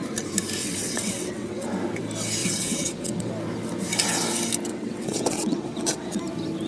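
Oars of an inflatable PVC boat rowing: the blades swish through the water three times, about every two seconds, with a few sharp clicks near the end.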